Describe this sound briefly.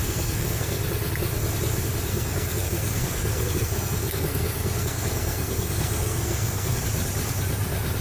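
Motorized canoe's outboard engine running steadily as a low, even rumble.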